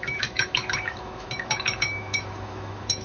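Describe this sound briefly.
Paintbrush being swished in a glass jar of rinse water.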